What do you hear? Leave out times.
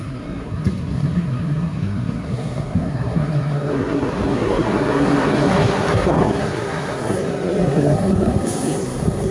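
ÖBB class 5047 diesel railcar pulling in alongside the platform.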